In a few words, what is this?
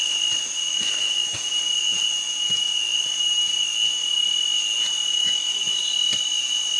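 insects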